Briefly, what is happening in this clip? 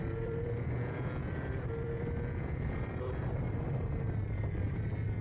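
Racing sidecar's engine running hard under a rush of wind noise.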